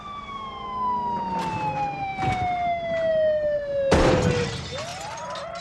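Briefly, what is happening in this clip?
Police car siren wailing.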